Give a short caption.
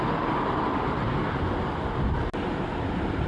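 Steady outdoor roar with wind buffeting the microphone in low rumbles.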